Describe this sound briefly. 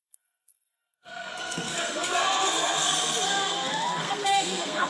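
Sounds of a basketball game on a gym court.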